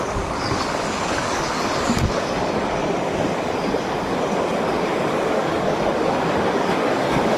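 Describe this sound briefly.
Mountain stream rushing over rocks: a steady, full rush of water.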